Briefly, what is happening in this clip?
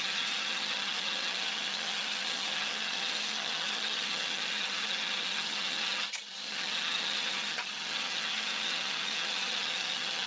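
Metal lathe running and cutting aluminium bar, with a steady hum from its motor and gearing under the noise of the cut.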